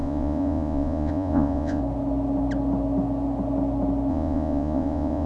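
Steady low hum, like a running machine or mains hum, with three or four brief, thin high squeaks that sweep downward about one to two and a half seconds in.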